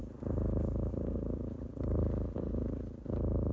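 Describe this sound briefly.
Kitten purring steadily.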